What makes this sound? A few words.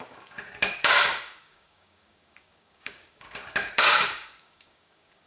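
centre punch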